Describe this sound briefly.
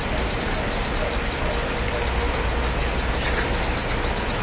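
Electric bicycle being ridden: a steady rumbling rush of tyres and air, with a fast, high ticking over it.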